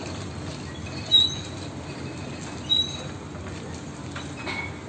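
Child's training-wheel bicycle giving short high squeaks at an even pace, about one every second and a half, as it is pedalled; the squeaks stop about three seconds in.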